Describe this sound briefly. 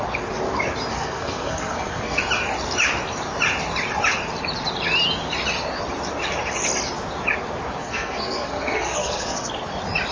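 Small birds chirping.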